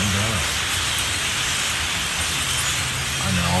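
The massed sound of a huge flock of blackbirds passing overhead: a steady, even hiss of many birds together, with no single call standing out.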